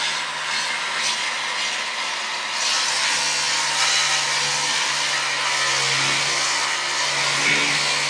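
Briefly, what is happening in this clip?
Angle grinder with a coarse sanding disc grinding steadily on old fiberglass inside a boat hull. A tractor engine runs steadily underneath.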